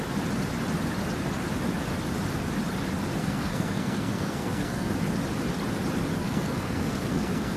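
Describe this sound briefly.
Steady rain falling, an even hiss with the fine patter of drops.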